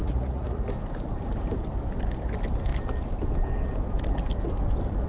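Steady low rumble of wind and water around a small open boat, with a few faint clicks as a caught fish is unhooked by hand.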